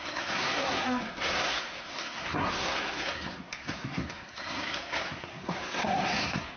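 Tissue paper rustling and crinkling as a gift box is unwrapped and handled, with a sharp knock about two and a half seconds in.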